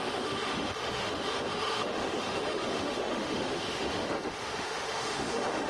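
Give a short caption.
MAZ-5551 dump truck running steadily under way, a dense, loud engine and vehicle noise.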